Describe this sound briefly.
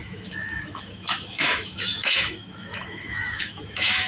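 Close-miked eating sounds: wet slurping and chewing of mouthfuls of masala instant noodles, with sharp clicks of a metal fork against the plate scattered throughout.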